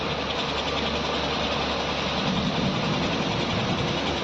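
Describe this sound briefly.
Fierce storm wind and heavy rain, a steady rushing noise with a low rumble of wind buffeting the microphone.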